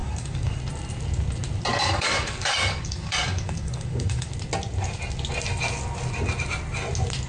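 Thin rice-flour batter crêpe sizzling steadily in a non-stick frying pan, with three or four loud clatters of metal cookware, a steel lid and spatula, between about one and a half and three seconds in.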